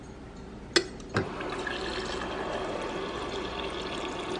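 Refrigerator door water dispenser running into a drinking glass: two sharp clicks about a second in, then a steady stream of water filling the glass.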